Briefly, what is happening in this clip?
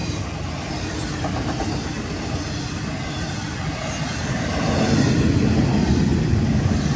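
Florida East Coast Railway intermodal freight train's trailer flatcars and double-stack container cars rolling past at speed: a steady rumble and rattle with wheel clicks over the rail joints, swelling and easing as groups of cars go by.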